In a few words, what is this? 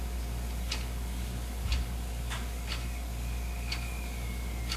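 clock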